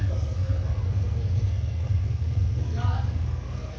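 Large-room ambience: a steady low rumble with faint distant voices, the rumble easing off slightly near the end.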